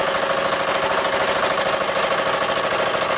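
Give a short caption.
Engine of a wooden river boat running steadily while under way, a constant drone heard from on board.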